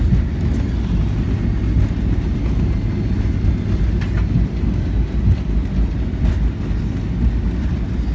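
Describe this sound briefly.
Cabin noise of a Boeing 757-200 landing.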